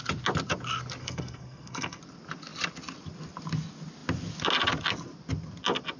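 Fishing reel being cranked in, with a run of light clicks and rattles of tackle and a few sharper knocks, the loudest a little past the middle.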